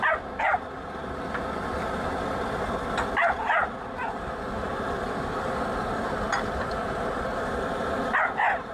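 A dog barking in short calls, mostly in quick pairs: two just after the start, two about three and a half seconds in, and four close together near the end, over a steady background noise.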